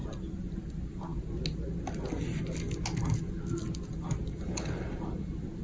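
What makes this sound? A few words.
soap cutting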